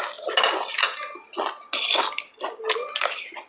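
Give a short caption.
Tableware at a meal: spoons and hands against ceramic bowls, making irregular short clinks and taps.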